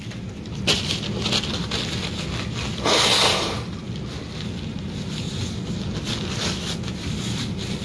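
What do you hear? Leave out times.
Muffled rubbing and handling noise from a covered phone, over a steady low rumble.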